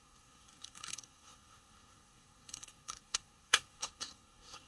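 Small scissors snipping into scored cardstock: a faint brief rasp about a second in, then a run of short sharp snips and clicks, one much louder than the rest.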